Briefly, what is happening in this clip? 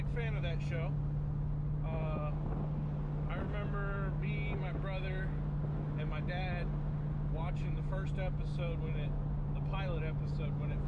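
Steady low drone of a 1967 Chevrolet Caprice's engine and road noise at cruising speed, heard from inside the car's cabin, with a man's voice over it.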